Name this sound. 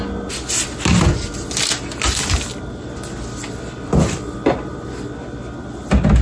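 oven door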